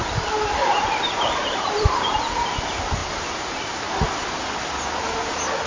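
Hunting hounds giving tongue faintly in the distance on a wild boar, a long held cry near the end, with a few small bird chirps.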